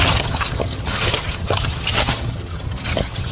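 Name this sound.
footsteps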